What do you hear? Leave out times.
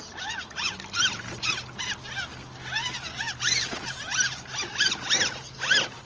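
Redcat Everest 10 RC rock crawler's electric motor and geared drivetrain whining.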